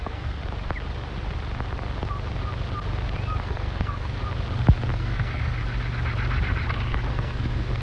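Hiss and crackle of a worn optical film soundtrack over a steady low hum, with a few isolated knocks, the clearest about four and a half seconds in.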